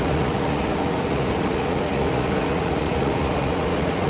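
Steady background hum and hiss of room tone, with no distinct events.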